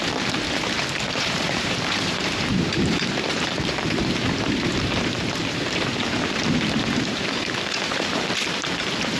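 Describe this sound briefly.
Rain falling and pattering on surfaces, with scattered sharp ticks of single drops.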